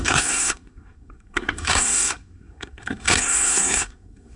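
Cordless power driver with a Torx bit spinning out the T30 bolts that hold a transmission bearing support. The motor runs in three short bursts of under a second each, with pauses between them.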